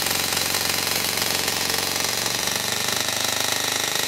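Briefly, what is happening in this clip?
Pro Tools 1600 W, 50 mm electric demolition hammer running continuously, its chisel hammering into a concrete floor.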